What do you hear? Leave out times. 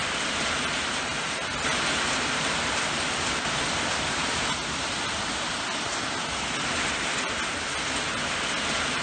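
Steady heavy rain.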